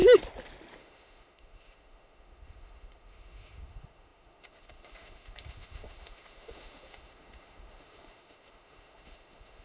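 A man's short, loud shout at the very start. Then the quieter running of a shallow river, with a hooked fish splashing at the surface, most around four and a half to six and a half seconds in.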